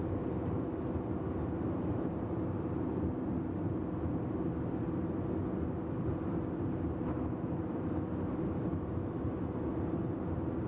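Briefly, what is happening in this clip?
Steady engine hum and tyre-on-road noise inside the cabin of a car cruising at motorway speed.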